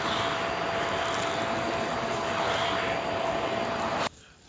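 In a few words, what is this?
vacuum cleaner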